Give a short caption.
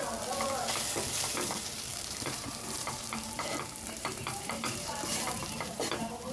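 Stirring and scraping in a pan of sizzling ingredients, irregular small scrapes and clicks over a steady sizzle, as sesame and peanut powder is mixed into the frying tempering.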